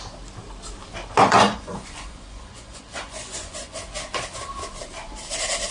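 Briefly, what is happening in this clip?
Powdered sugar being sifted through a stainless steel mesh sieve into a plastic bowl: two sharp knocks early, a scraping hiss.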